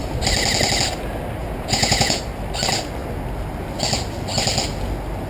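Airsoft electric rifle firing five short bursts of rapid clicking shots, some bursts only one or two shots long.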